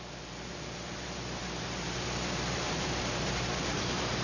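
Steady hiss with a low electrical hum, swelling gradually louder. This is typical of a recorder's automatic gain turning up background noise when nobody speaks.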